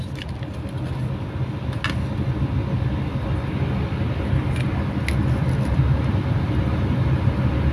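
Steady low background rumble that slowly grows louder and cuts off suddenly near the end, with a few light clicks of hard plastic toy fruit pieces being handled and set on a wooden table.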